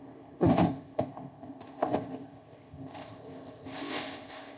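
Clear plastic packaging bags being handled and rustled, with a couple of sharp knocks about a second in and another about two seconds in, as parts are picked up and set down.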